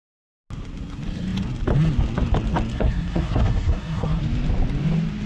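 Silence, then about half a second in, close camera-handling noise cuts in: knocks, clicks and rubbing as the camera is gripped and adjusted at arm's length. Underneath is a steady low rumble of wind on the microphone, with a low wavering hum.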